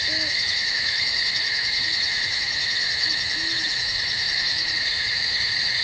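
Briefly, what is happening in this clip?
Steady night insect chorus, a continuous shrill trilling.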